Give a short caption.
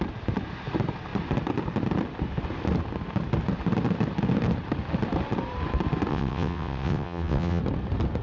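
Aerial fireworks display.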